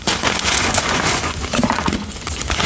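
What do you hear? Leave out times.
Reformed gym chalk blocks crushed and crumbled between bare hands: dense, crisp crunching in bouts with short pauses, along with soft powdery squeaks and rustles as the loose chalk is squeezed and rubbed in the palms.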